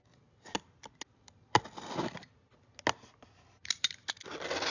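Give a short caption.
A Lego set's cardboard box being opened by hand: sharp cracks and tearing as the box tabs and flaps give.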